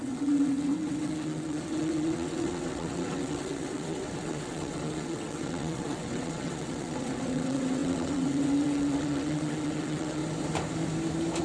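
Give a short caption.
LG AiDD Steam F4V910BTSE direct-drive washing machine spinning, its motor whine rising slowly in pitch as the drum speeds up during the final spin.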